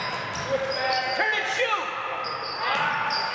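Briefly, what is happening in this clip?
Basketball game in a gym: a basketball bouncing on the hardwood floor with many short knocks, under continual voices of players and onlookers, echoing in the large hall.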